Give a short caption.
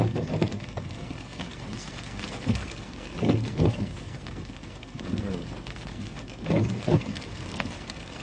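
Rain pattering steadily on a car's windshield and roof, heard from inside the cabin.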